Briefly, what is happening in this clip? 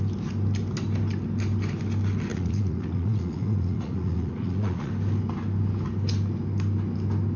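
Close-up chewing and crunching of crispy fried chicken, with many scattered crunchy bites, over a steady low hum that pulses evenly.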